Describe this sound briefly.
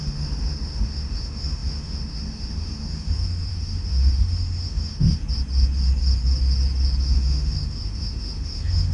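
Crickets chirping in a steady, evenly pulsing high trill, over a low rumble from farther away.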